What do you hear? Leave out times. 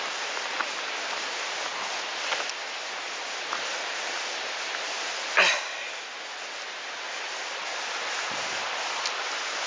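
Steady rushing of a fast river over rocks (the East Lyn River), with occasional faint clicks of footsteps on a gravel path.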